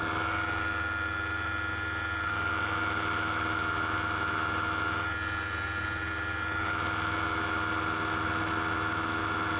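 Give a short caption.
Paramotor engine and propeller running steadily in flight.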